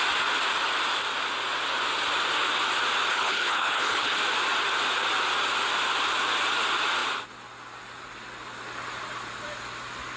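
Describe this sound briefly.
Steady rushing noise of rain and floodwater as cars drive through flooded streets.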